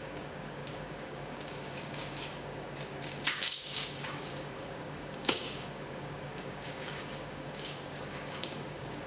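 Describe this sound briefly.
A kitchen knife cutting through a fresh onion on a plastic cutting board.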